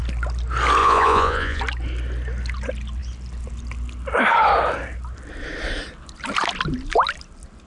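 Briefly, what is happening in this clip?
A swimmer's breathing in the water: several loud breaths and gasps.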